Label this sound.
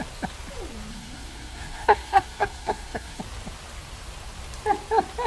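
rain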